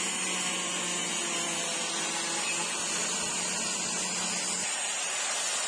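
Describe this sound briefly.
Handheld angle grinder with a cutting disc running continuously, cutting through screws too corroded to unscrew; its pitch sags and recovers as the disc bites and frees.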